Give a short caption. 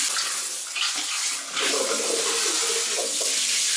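Kitchen tap running into the sink.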